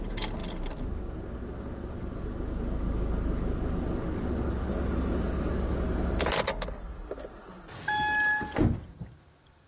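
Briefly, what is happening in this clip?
Subaru XV's boxer four-cylinder engine revved while parked.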